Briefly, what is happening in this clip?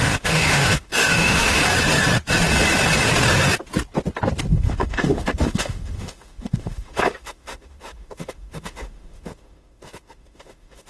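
Power drill boring into a concrete-block wall with a steady whine.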